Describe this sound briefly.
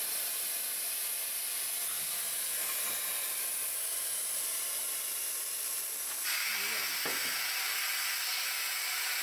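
Compressed air hissing loudly and steadily from a machine shop's air float table, the air cushion that lets the machinist slide a cylinder head into place under the valve spring compressor.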